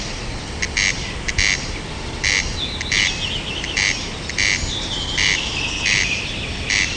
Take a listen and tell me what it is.
Soundscapes > Nature
CORNCRAKE and other night birds 6
corncrake and other night birds recorded with Zoom H1n
birdsong, birds, spring, ambience, field-recording, ambiance, bird, nature, forest, ambient